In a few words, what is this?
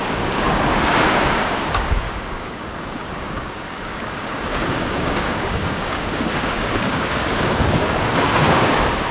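ocean waves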